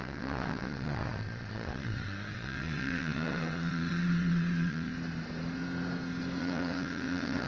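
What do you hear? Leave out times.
Arctic Cat XF snowmobile engine pulling away.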